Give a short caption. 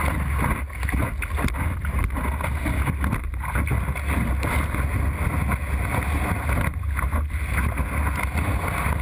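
Water rushing and slapping against the nose of a board skimming fast over choppy sea, with steady wind rumble on the microphone.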